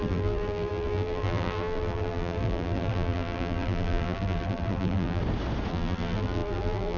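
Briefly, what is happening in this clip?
ROK Shifter kart's 125cc two-stroke engine at race pace, heard onboard. Its pitch climbs and drops over and over as it accelerates through the gears and brakes for corners.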